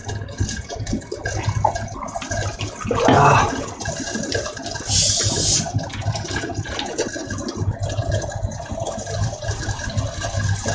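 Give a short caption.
Food sizzling and steaming under the studded lid of a cast iron skillet.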